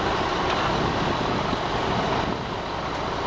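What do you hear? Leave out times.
Scania P400 tipper truck's 13-litre six-cylinder diesel engine running steadily.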